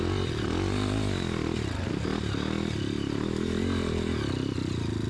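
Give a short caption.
Many trail motorcycles running and revving at once, their engine notes overlapping and rising and falling without a break.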